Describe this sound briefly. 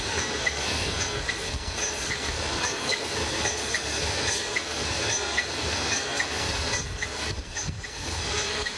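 A Burlington Northern freight train passes.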